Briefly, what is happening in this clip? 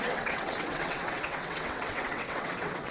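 Audience applauding.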